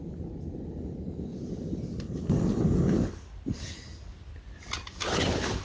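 A small hand-held gas torch burns with a steady low rushing sound as it heats a sagging plastic sewer pipe. A man breathes heavily twice, once about halfway and once near the end, with a small click just before the second breath.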